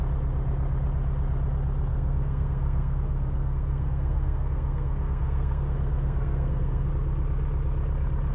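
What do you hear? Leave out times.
Light aircraft's engine and propeller idling steadily on the ground, heard loud from inside the cabin.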